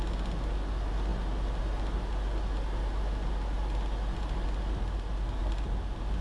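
Semi-truck cruising at highway speed, heard inside the cab: a steady drone of engine and road noise with a strong low rumble.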